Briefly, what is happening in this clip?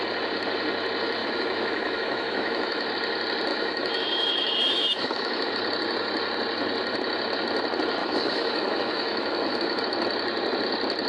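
Sonalika tractor's diesel engine running steadily.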